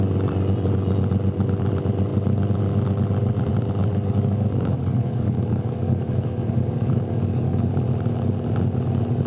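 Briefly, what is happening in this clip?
Motorcycle engine running steadily at a low, even speed, its pitch drifting slightly up and down, as from the TV camera motorbike riding just ahead of the riders.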